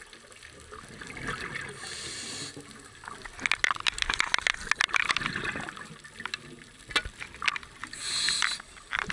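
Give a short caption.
Scuba regulator breathing underwater.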